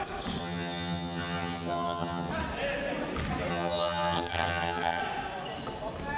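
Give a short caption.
A basketball game in a large echoing hall: the ball bouncing on the hardwood court throughout, with indistinct shouting from players and spectators.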